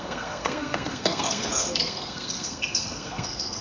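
A football being dribbled and kicked on an artificial-turf pitch, giving a few sharp knocks, with players' shouts and calls around it.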